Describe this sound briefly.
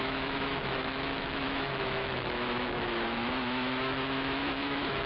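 Racing ATV engine running hard under throttle, its pitch stepping up and down as the rider works the throttle, heard muffled through a camera housing with steady wind and trail noise.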